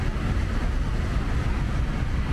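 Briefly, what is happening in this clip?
Tokaido Shinkansen bullet trains passing through the station at full speed without stopping: a loud, steady rush of air and wheel-on-rail noise. The sound shifts abruptly a few times.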